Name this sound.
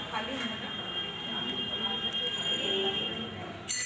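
bell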